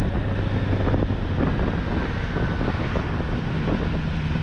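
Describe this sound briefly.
Wind buffeting the microphone: a loud, steady rumble with no pauses.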